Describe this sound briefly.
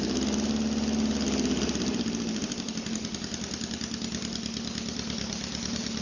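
Honda CB750 air-cooled inline-four motorcycle engine running through custom-built exhaust pipes, just started cold after sitting parked since last year.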